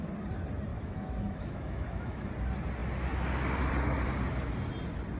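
City street traffic: vehicle engines running and road noise, swelling louder about three and a half seconds in, then easing off.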